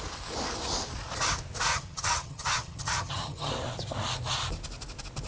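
A dye-soaked cloth rag rubbed over leather in a run of short wiping strokes, about three a second, coming quicker near the end.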